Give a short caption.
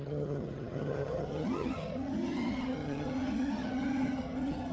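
Four brushless motors of a 6S FPV quadcopter (iFlight XING2 2306 1755KV) whining as the pilot works the throttle. The pitch swoops up and down in quick punches and dips, over a rough rush of prop wash and wind.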